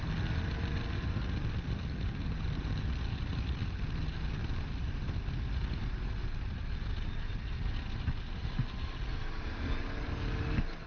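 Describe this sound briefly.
Open-wheel Skip Barber formula race car's engine running hard at speed, heard from the open cockpit with a heavy rush of wind noise.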